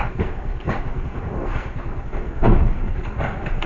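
Hands handling a small cosmetic package: scattered rustles and light clicks, with one louder bump a little over two and a half seconds in, over a steady low background rumble.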